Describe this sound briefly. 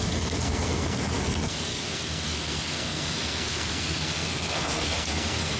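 Food sizzling in hot oil in a restaurant kitchen, over a steady low hum.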